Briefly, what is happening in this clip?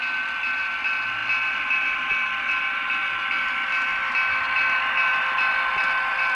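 Sound decoder in an HO scale diesel switcher locomotive, playing through its small onboard speaker. A steady diesel engine running sound carries through.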